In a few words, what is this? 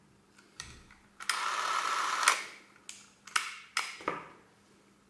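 film camera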